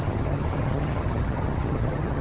KPN office garden, Binckhorst, Den haag - kpn garden
quiet garden. Distant sounds of cars, trains, etc. footsteps. Soundfield Mic (ORTF decode from Bformat) Binckhorst Mapping Project